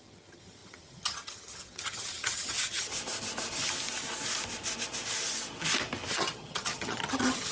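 Hands rubbing and pressing a cardstock panel down onto a paper page: a dry paper-on-paper rubbing that starts about one and a half seconds in with a sharp tap, with a few louder knocks near the end.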